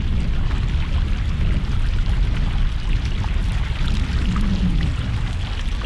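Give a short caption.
Wind buffeting the microphone, a steady, fluttering low rumble.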